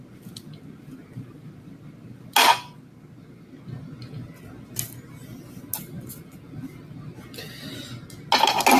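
Kitchen utensil handling: metal tongs and a skillet clack, with one sharp click about two and a half seconds in, a few light ticks, and a louder clatter of several knocks near the end, over a faint low room hum.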